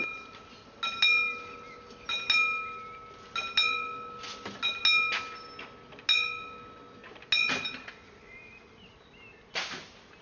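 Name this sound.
crossing bell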